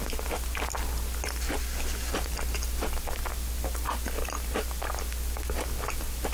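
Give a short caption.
Close-up chewing and crunching of a chocolate-coated Tim Tam biscuit: a steady, irregular run of short, crisp crunches, a few of them louder.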